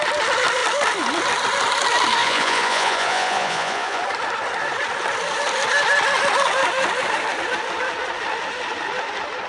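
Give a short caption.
Several battery-electric radio-controlled racing hydroplanes running flat out, a high whine of their motors and propellers with the hiss of spray, rising and falling in pitch and swelling and fading as the boats pass close and draw away.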